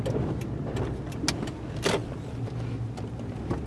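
Vehicle engine and road noise heard from inside the cabin at low speed, a steady low hum with a few scattered light clicks and one louder knock about two seconds in.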